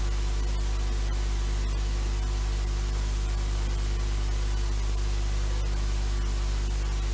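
Steady tape hiss over a low electrical mains hum, with no speech: the blank noise floor of an old 7-inch reel-to-reel tape recording.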